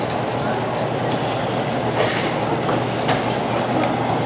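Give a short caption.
Stage curtain being drawn open, a steady rolling noise from its carriers running along the overhead track, over a low murmur from the audience.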